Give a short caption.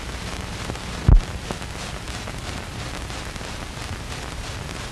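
Steady hiss and static from the soundless opening of an old film transfer, broken by a few sharp pops.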